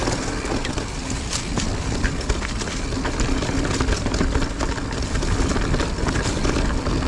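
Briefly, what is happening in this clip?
Mountain bike rolling along a dirt singletrack trail: a continuous rumble of knobby tyres on the ground with constant rattling and clicking from the bike.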